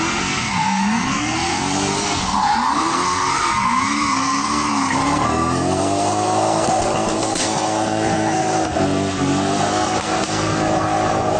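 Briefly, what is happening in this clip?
Drift car's engine revving hard.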